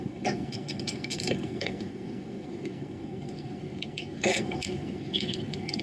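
Small screwdriver taking out the tiny screws of a Samsung Galaxy S3's plastic midframe: faint, scattered clicks and scrapes of the bit on the screw heads and plastic, with a sharper click about two-thirds of the way in.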